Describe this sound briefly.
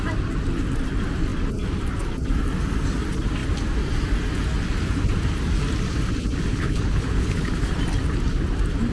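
Busy city sidewalk ambience in light rain: indistinct voices of passersby, footsteps on wet paving and a steady rumble of traffic.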